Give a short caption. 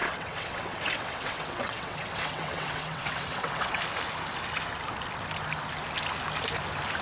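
Single-blade paddle strokes splashing beside a C1 slalom canoe over a steady rush of river water.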